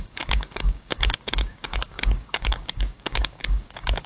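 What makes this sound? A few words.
footsteps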